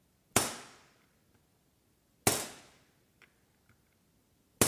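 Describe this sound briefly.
Four hammer blows on a steel socket used as a bearing driver, each a sharp metallic crack with a brief ring. The blows drive a bearing deeper into a 4-speed Harley-Davidson Sportster transmission trap door so it sits recessed instead of proud.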